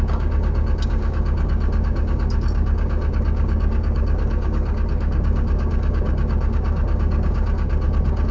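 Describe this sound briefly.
Narrowboat's diesel engine running with an even, rapid beat.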